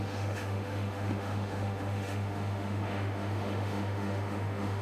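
A steady low machine hum pulsing about four times a second, with a few faint chops of a cleaver through pickled lemon on a wooden board.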